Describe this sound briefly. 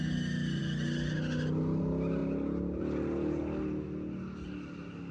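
Full-size pickup truck doing a burnout donut: the engine is held at high revs while the rear tyres spin and squeal on the pavement.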